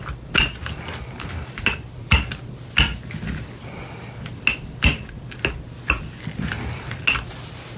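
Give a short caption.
Wooden rolling pin rolling out a ball of bread dough on a textured silicone baking mat.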